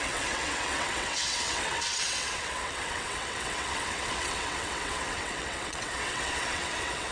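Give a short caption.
Norfolk Southern freight train passing: diesel locomotives running and freight cars rolling in a steady rumble.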